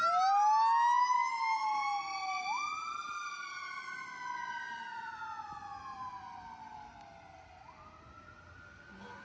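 Fire engine siren wailing, two tones slowly rising and falling across each other, fading steadily as the truck drives away.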